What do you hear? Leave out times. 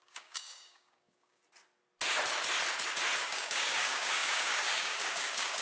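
.22 rimfire Remington 597 rifle fire.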